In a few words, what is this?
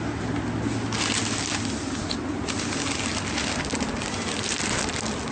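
plastic bag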